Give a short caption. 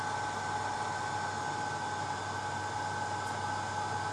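BGA rework station running its hot-air heater blowers while heating the GPU chip: a steady fan hiss with a constant whine and a low hum.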